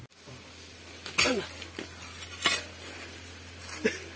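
Pickaxe striking hard, stony soil: one sharp blow about one and a half seconds in, then a few fainter knocks.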